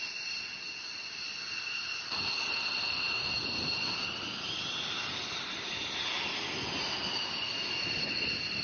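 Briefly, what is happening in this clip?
F-16 fighter's jet engine running on the ground with a steady high-pitched whine over a rushing noise.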